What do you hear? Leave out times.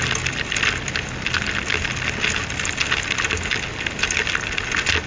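Rain falling, with many irregular close taps of raindrops striking the camera housing, and rainwater trickling from a metal downspout outlet onto concrete.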